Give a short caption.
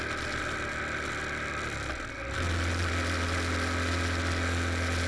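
Motorcycle engine running steadily at road speed.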